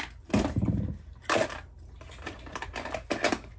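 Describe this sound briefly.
Irregular clatter and rustling of household objects being picked up, moved and set down while tidying a room, with several sharp knocks.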